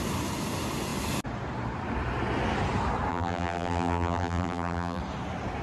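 Whitewater rushing and churning down an outflow channel cut through beach sand: a steady roar, cut about a second in to a more distant version of the same rush.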